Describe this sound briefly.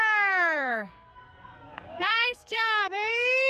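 A spectator cheering with long, high-pitched wordless whoops.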